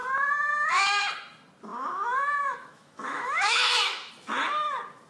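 A domestic cat yowling four times in long, drawn-out calls, the third the loudest, as it is held down against its will.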